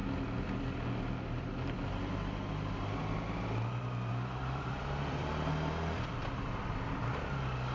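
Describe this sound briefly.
Yamaha R6 inline-four engine running steadily at low revs.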